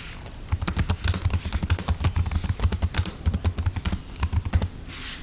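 Computer keyboard typing: a quick run of keystrokes starting about half a second in and stopping about a second before the end.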